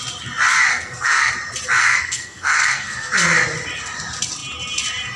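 A bird calling five times in quick succession, each call short and loud.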